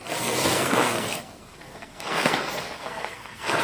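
Nylon tent rainfly rustling and swishing as it is pulled and spread over the tent, in three swells.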